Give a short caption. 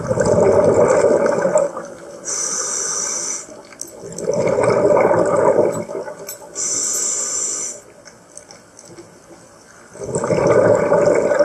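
Scuba diver breathing through a regulator underwater.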